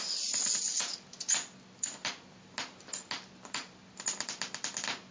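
High-voltage traveling arc (Jacob's ladder) driven by a ZVS driver, crackling: a continuous hiss with snaps for about the first second, then irregular sharp snaps, a few a second. A faint steady hum runs underneath.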